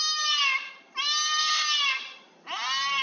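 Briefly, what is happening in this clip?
Cats in cone collars, being held, meowing and yowling over and over.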